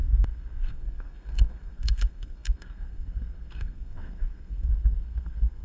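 Wind rumbling on the microphone, with scattered sharp clicks and knocks; the loudest knock comes a little under one and a half seconds in, followed by a quick cluster of clicks.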